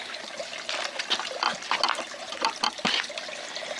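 Radish leaves rustling as a hand moves them, with three sharp clicks, the first about halfway through and the next two close together just after.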